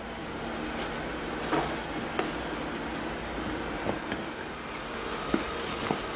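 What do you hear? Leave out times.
Plastic lunch containers and a canvas lunch bag being handled on a counter.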